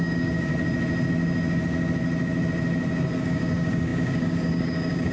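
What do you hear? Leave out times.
Helicopter cabin noise heard from inside.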